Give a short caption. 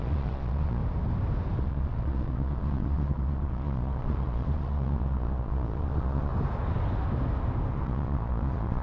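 Steady road and engine noise of a car being driven, heavy in a low rumble and even throughout.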